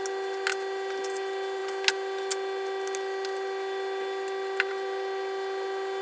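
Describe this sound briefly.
Small objects set down on a wooden desk.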